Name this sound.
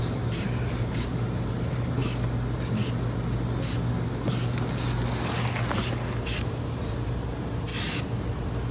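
spray paint can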